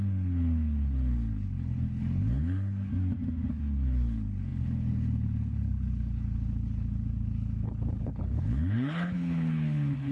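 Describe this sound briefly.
Mini Cooper S engine heard through a Garbino aftermarket exhaust with twin centre tailpipes, revved in quick blips over and over.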